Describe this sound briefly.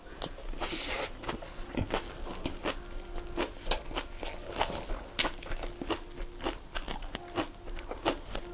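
A person chewing a mouthful of raw leafy greens, with many short, irregular crunches.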